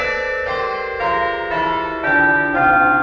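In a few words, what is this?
church bell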